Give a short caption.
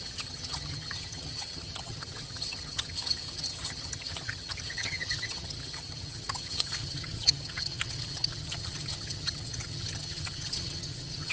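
Black bear feeding at a wooden feeding platform: scattered clicks and knocks of it handling and eating, over a steady low hum.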